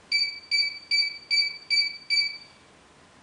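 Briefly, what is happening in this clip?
Ghost-hunting 'pod' sensor beeping.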